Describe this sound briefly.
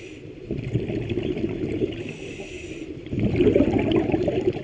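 Scuba diver breathing through a regulator underwater.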